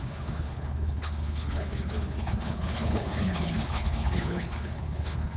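Busy warehouse store ambience: a steady low hum under indistinct voices of shoppers, with a few light clicks and knocks.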